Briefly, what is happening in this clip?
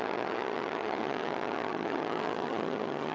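A field of dirt-track race trucks running at racing speed together, their engines blending into one loud, steady sound.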